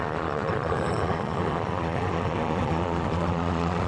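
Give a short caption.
Steady low rumble of vehicle engines in street traffic.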